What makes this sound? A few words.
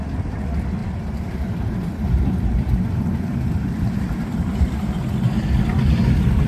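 car engine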